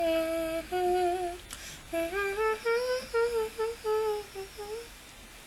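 A person humming a slow tune: two held notes, then after a short pause a phrase that rises and falls, starting again near the end.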